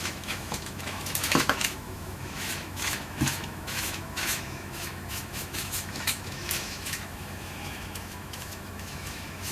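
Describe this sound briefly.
Large flat paintbrush scrubbing acrylic paint across a collaged paper journal page.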